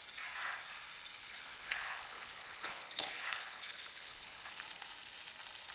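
Blue Band margarine and a little oil melting and sizzling in a frying pan: a soft steady hiss that grows brighter near the end. A few light clicks come about two to three and a half seconds in.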